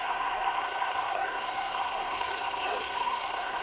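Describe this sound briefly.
Electric mincer attachment on a stand mixer, its motor running steadily as strips of orange peel are fed through the coarse mincing plate.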